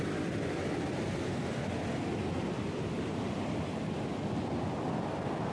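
Steady rushing noise of a waterfall and its stream.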